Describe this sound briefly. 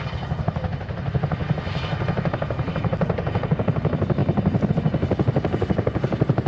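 Boeing CH-47J Chinook tandem-rotor helicopter flying close, its twin turboshaft engines whining under a rapid, steady rotor beat.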